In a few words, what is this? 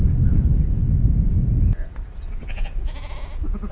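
wind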